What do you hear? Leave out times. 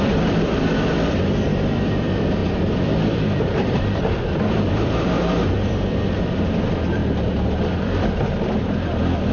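Honda Talon side-by-side heard from on board while driving a dirt trail: the engine runs steadily under load, its pitch rising and falling with the throttle over road noise.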